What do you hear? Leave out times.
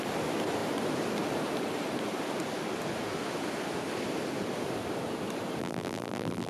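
Continuous wash of sea surf on a sandy beach, mixed with wind rumbling on the microphone.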